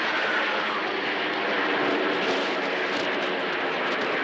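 Jet engines of the Snowbirds' CT-114 Tutor jets flying overhead: a steady, loud rushing noise with a faint falling whine in the first second.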